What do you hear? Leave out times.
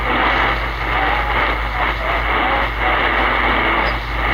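Shortwave static and hiss from a Sihuadon D-808 portable receiver tuned to Radio Nikkei 1 on 6055 kHz. The weak signal fades up and down in waves.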